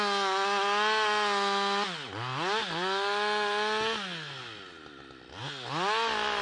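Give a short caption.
Husqvarna 560XP two-stroke chainsaw idling.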